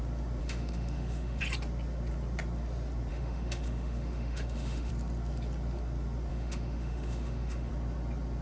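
A steady low hum with a few faint, short clicks scattered through it.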